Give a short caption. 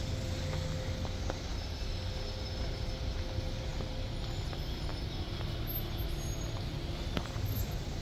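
Steady low rumble of congested road traffic: car and van engines idling and creeping along in a queue close by.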